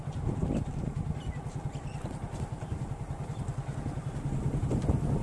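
Motorcycle engine running steadily at road speed, heard from on board, with a fast even pulsing and light road noise.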